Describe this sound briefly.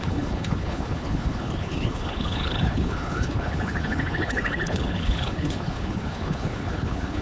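Forest ambience.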